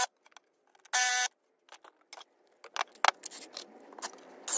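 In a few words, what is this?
power tool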